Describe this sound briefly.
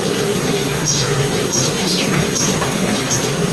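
Juvenile European goldfinch calling.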